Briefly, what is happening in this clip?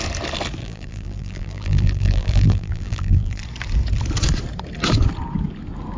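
Wind buffeting the microphone in uneven low gusts.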